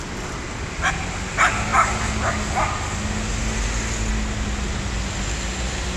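City street ambience: steady traffic rumble with a low engine hum, and a run of about five short sharp yelps between a half and two and a half seconds in.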